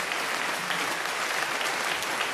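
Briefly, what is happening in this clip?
Large audience applauding: many hands clapping in a dense, steady ovation that holds at one level throughout.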